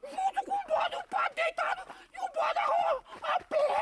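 Men's voices talking excitedly over one another; only speech is heard.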